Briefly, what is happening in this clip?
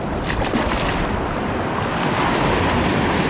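Ocean surf breaking and washing on a beach, swelling and easing several times.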